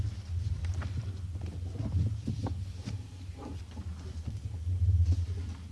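Low, uneven rumble picked up by the table microphones, with scattered small knocks and shuffles as council members move and handle things at the table. It swells loudest near the end.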